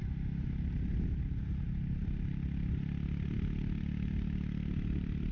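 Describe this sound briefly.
Yamaha XMAX scooter's single-cylinder Blue Core engine running steadily under way, mixed with wind and road noise.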